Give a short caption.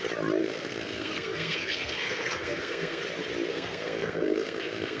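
Motorcycle engine revving repeatedly.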